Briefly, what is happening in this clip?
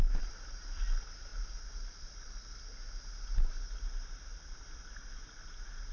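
Shallow stream flowing steadily while someone wades through it: water sloshes and low thuds and knocks come from steps and handling.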